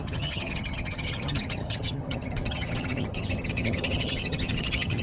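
Many birds chirping and chattering in rapid, overlapping calls, over a steady low rumble.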